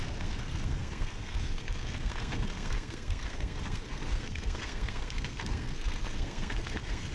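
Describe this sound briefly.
Mountain bike riding over a loose gravel road: wind buffeting the camera's microphone, with a steady run of fine clicks from the tyres on the gravel and the bike rattling.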